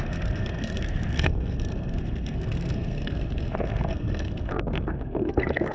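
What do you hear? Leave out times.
Underwater noise picked up by a spearfisher's camera: a loud, steady rushing dotted with crackling clicks.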